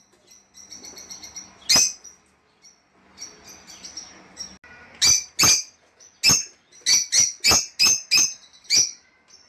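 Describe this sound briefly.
Lovebirds calling: short, sharp high-pitched shrieks and chirps at irregular intervals.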